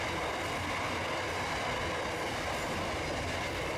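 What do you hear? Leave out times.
Loaded grain hopper wagons rolling past close by: a steady, loud rumble of steel wheels on the rails, with a steady high-pitched wheel squeal running over it.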